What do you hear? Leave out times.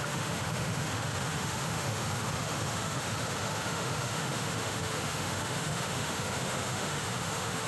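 Mountain stream rushing over rocks in a steady wash of water.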